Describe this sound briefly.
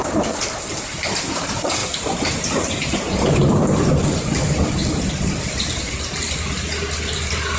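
Thunder in a rainstorm.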